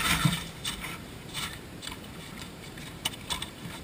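A few faint footsteps crunching in snow in the first half second. Then it is mostly quiet, with a handful of soft, sharp clicks in the second half.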